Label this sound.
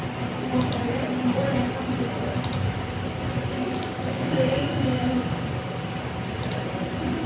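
computer clicks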